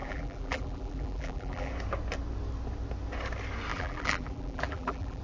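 Small plastic toy parts of a B-Daman figure being handled and fitted together: scattered sharp clicks and a short rustle of parts about two thirds of the way in, over a steady low hum.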